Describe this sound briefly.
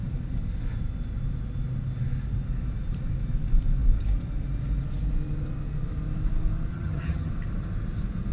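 Nissan GT-R on the move: engine running under a steady low road rumble, its note rising and easing off gently as the car drives.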